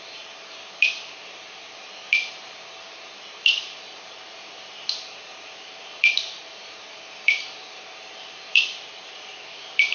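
Water dripping into a washbasin: eight single drops at a slow, even pace, about one every second and a quarter, each a short ringing drip that dies away quickly, over a faint steady hum.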